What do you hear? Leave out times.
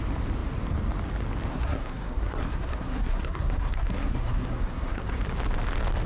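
Strong gusting wind buffeting the microphone, a low rumble that rises and falls.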